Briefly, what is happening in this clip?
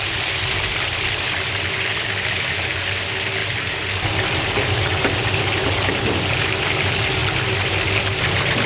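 Meat sizzling on a hot grill: a loud, steady, dense hiss with no speech over it.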